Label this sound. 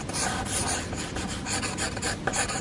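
eraser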